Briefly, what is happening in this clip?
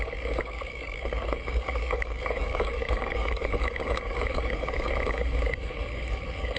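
Mountain bike riding over dirt singletrack, heard through a handlebar-mounted GoPro: steady wind and riding noise on the microphone, with a few sharp knocks as the bike hits bumps.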